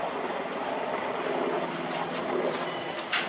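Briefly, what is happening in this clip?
Container flatcars of a long freight train rolling past. Their steel wheels clatter over the rail joints, with sharp clicks now and then and a few brief, high wheel squeals.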